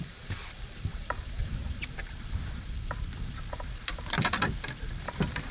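Scattered knocks and clatter of gear and footsteps on a fishing boat's deck, over a steady low rumble. A burst of several loud knocks comes about four and a half seconds in.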